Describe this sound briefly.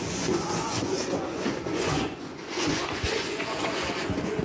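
Cardboard shipping box being opened by hand: flaps folding back and crumpled kraft-paper packing rustling and crinkling, with scattered light knocks of cardboard being handled.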